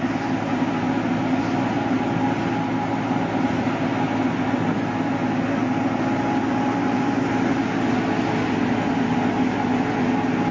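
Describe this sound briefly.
Tractor-driven wheat thresher running steadily at working speed under a belt drive from the tractor, threshing wheat, with an even mechanical hum that holds without change.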